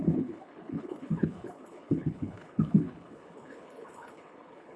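Whiteboard marker drawing short dashes on a whiteboard: quick clusters of brief rubbing strokes through the first three seconds, then only a few faint ticks.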